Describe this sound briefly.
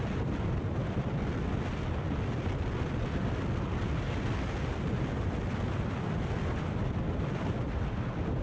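Steady wind rush on the microphone from riding a Kawasaki Ninja 400 at road speed, with the bike's parallel-twin engine and road noise mixed in underneath. It is heaviest at the low end and keeps an even level throughout.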